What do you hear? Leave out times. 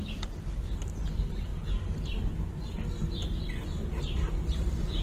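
Newborn puppies squeaking.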